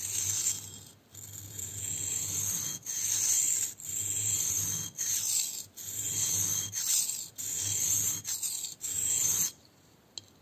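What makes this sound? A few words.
knife sharpening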